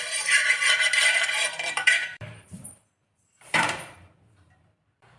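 Metal spoon scraping around the bottom of an aluminium pressure cooker, spreading ghee, the pan ringing under it for about two and a half seconds. A single sharp metal knock follows about three and a half seconds in.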